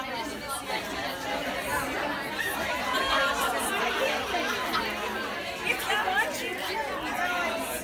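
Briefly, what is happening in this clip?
Indistinct chatter of many women talking at once, a steady babble of overlapping conversations in a large room.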